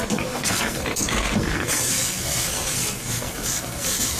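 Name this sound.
sprayer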